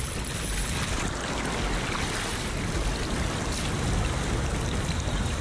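Surf water sloshing and splashing around a person wading waist-deep, heard up close at water level: a steady rushing noise with no break.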